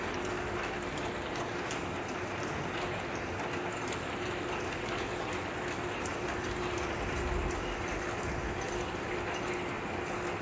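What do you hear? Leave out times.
Bouillon cube pressing and paper-wrapping machines running: a steady mechanical clatter of gears and moving parts over a constant hum.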